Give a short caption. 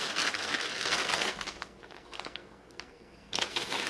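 Brown kraft paper bag rustling and crinkling in several long bouts with short pauses between, as bread slices are slid into it and its top is folded down.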